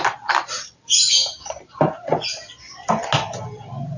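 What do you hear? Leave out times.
Screwdriver working the screws of a Honda Vario scooter's air filter housing: scattered clicks and scrapes of metal on plastic.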